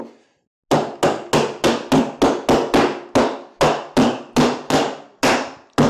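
Wooden mallet striking a cedar trim board over and over, driving it into place on a wooden cabinet frame: sharp knocks about three a second, starting about half a second in.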